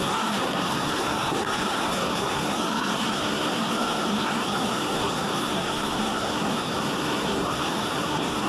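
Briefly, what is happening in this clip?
Chopped onions and green chillies bubbling gently in oil and water in a kadai, with a few soft knocks as whole boiled eggs are set into the pan.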